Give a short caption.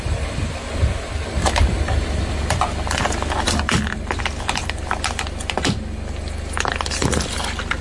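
Things crunching and cracking under a car tyre in several bursts, over the steady low hum of the car's engine.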